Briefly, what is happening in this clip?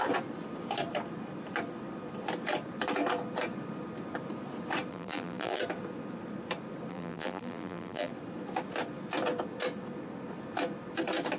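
Irregular sharp clicks and clinks of hand tools, nuts and small screws on a sheet-steel chassis as it is unscrewed and taken apart.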